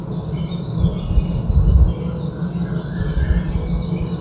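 A spatula stirring chicken pieces in a thick sauce in a non-stick pan, giving low dull knocks and thuds, loudest about one and a half seconds in. Small birds chirp again and again in the background.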